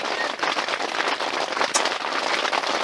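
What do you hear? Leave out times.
Heavy rain falling on the fabric roof of a camping tent, heard from inside: a loud, dense, steady crackle of countless drop impacts that starts abruptly.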